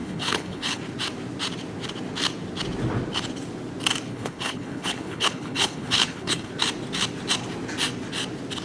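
Carving knife slicing shavings off a walnut handle: a steady series of short, crisp cuts, about three a second, coming a little faster in the second half.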